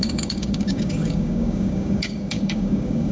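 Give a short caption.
Quick light ticking of glass: copper sulfate crystals tapped from a spatula into a glass test tube.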